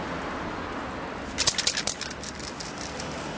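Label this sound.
spray can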